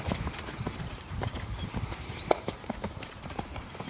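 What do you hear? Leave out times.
A horse's hooves on a wet sand arena at a walk: a run of short, irregular hoofbeats.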